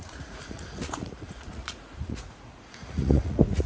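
Footsteps on hard stone paving and steps, with a louder cluster of thuds in the last second.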